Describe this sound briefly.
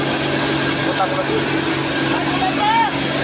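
Fire truck engine running steadily.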